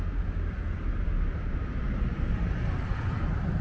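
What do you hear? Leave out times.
Street traffic: a car passes.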